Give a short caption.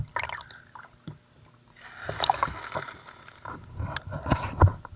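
Sea water splashing and sloshing around an action camera at the surface as a swimmer moves, in irregular bursts.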